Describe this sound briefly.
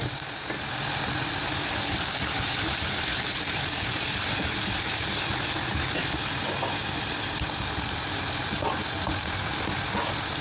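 Metal ladle clinking against a saucepan and scraping thick béchamel sauce out onto a metal baking tray.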